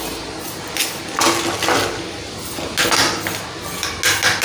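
Steel spoon clinking and scraping against a metal tray as the hot Mysore pak mixture is patted flat: one knock about a second in, two around three seconds, and a quick run of three near the end.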